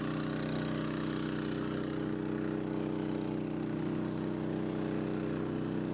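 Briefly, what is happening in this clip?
Champion 2800-watt inverter generator running steadily under the load of an RV's rooftop air conditioner, heard from about 25 feet away.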